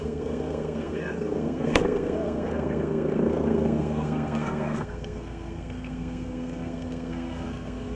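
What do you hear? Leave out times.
An engine running steadily with a low hum, with faint voices in the background.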